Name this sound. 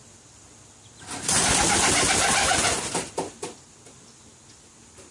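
pigeon wings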